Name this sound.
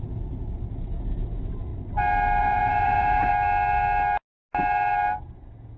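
car horn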